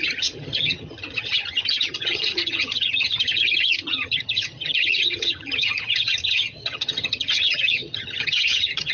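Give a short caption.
A flock of budgerigars chattering and warbling, a dense, unbroken stream of quick high chirps with softer lower calls beneath.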